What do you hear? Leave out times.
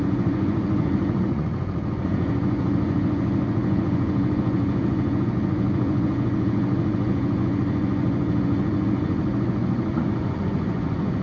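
The Cummins ISC straight-six diesel of a 1999 NovaBus RTS transit bus, heard from inside the cabin, running steadily with an even drone.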